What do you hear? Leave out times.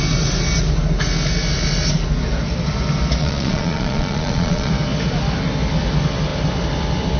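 Automatic fabric cutting machine running with its vacuum table holding down the film-covered fabric stack: a steady low hum.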